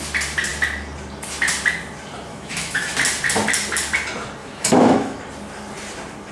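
Hand spray bottle squirting a water-and-conditioner mix onto a puppy's curly coat: short hissing spurts in quick clusters. About four and a half seconds in, a single louder thump.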